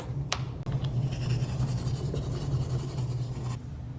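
Two sharp clicks, then a toothbrush's bristles scrubbing rapidly, a fine scratchy sound that cuts off abruptly near the end. A steady low hum runs underneath.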